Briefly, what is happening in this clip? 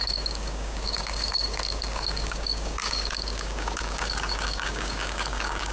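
Irregular crunching steps and clicks on snow and ice, with a faint high steady whistle that comes and goes several times.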